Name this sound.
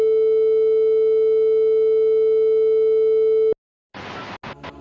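test tone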